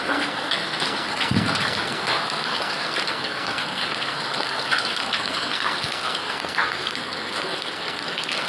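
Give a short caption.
Marble-sized hail and heavy rain pelting a stone patio, lawn and trees: a steady dense patter laced with many sharp ticks of hailstones striking.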